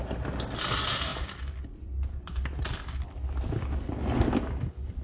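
Dry dog kibble poured from a bag into a stainless steel bowl, the pieces rattling against the metal, loudest in a rush about a second in, followed by scattered clicks and a smaller pour.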